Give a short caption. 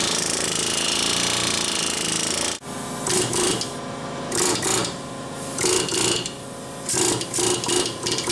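Pneumatic air hammer driving a pinion bearing race into a Chrysler 9.25 rear differential housing.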